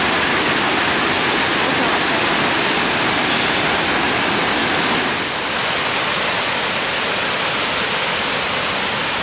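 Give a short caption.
Steady rush of a tall waterfall and white-water cascades over rocks.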